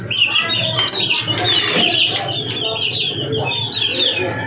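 A flock of young chicks peeping continuously, many short high chirps overlapping one another.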